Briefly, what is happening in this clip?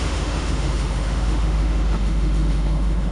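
1987 Chevrolet Suburban's 454 big-block V8 idling steadily, a constant low rumble.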